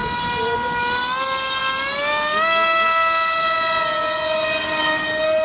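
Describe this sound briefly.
RC camera boat's electric motor whining under throttle.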